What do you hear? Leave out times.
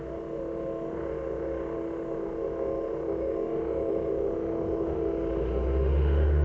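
Cessna 172 touching down.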